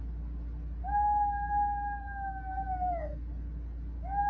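Small dog howling: long, steady howls that sag in pitch as each one ends. One howl ends just after the start, a second lasts about two seconds, and a third begins near the end.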